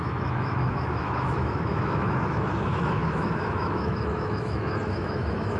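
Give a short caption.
Airbus A350-900 jet engines during landing, a steady rushing sound with a low rumble that swells and eases slowly.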